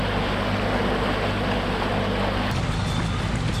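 Bass boat's outboard motor running slowly with a steady low hum and water wash, changing abruptly to a rougher low rumble near the end.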